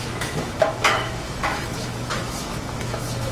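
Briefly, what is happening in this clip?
A steady low hum of stall background, under scattered light rustles and clicks as plastic-gloved hands press and spread rice onto a sheet of laver on a bamboo rolling mat.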